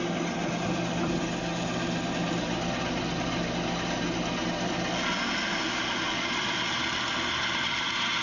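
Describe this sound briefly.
Benchtop bandsaw running while its blade cuts a curved outline from a cedar board.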